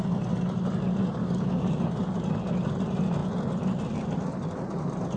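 Steady vehicle drone of engine and tyres on asphalt as a truck tows a riding mower, with no breaks or changes.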